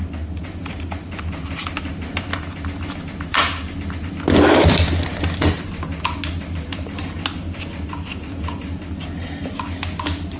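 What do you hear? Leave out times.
Small irregular clicks and ticks of a Phillips screwdriver turning in a screw and knocking on the plastic handle of a Dyson V6 cordless vacuum, as the screw holding the battery pack is undone.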